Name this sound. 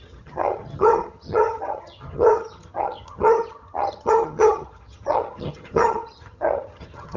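dog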